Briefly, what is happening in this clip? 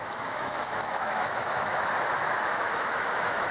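Several Lionel O-gauge model trains running at once.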